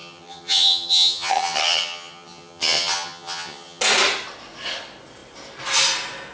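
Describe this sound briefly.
Stainless steel lid and top of an Anvil Foundry electric brew kettle clanking as they are handled.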